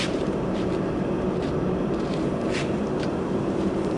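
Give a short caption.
A blacksmith's forge running as a steady noise with a low hum, with a few short clicks from the twisting wrench working the hot bar in the vise.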